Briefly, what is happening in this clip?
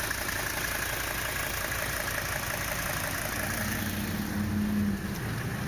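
1982 Mercedes 300SD's turbocharged five-cylinder diesel engine running steadily with diesel knock, fed on purge cleaner from a bottle during a fuel-system purge.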